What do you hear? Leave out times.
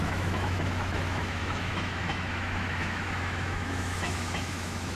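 D51 498, a 2-8-2 steam locomotive, starting away.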